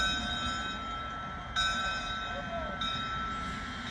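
Bell of W.W.&F. Engine No. 9, a two-foot-gauge steam locomotive, ringing as it pulls into the station: three strikes about a second and a half apart, each tone ringing on and fading, over the train's low rumble.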